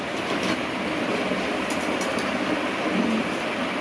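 Steady rushing noise of an electric room fan running, with a few faint clinks of plates about two seconds in.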